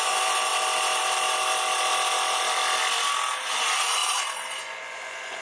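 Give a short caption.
Electric tile cutter running, its blade cutting through tile with a steady whine over a gritty grinding noise. The sound swells briefly.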